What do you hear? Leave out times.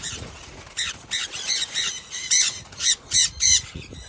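Parrots squawking and screeching repeatedly, mixed with rustling and knocking as a wire cage is handled.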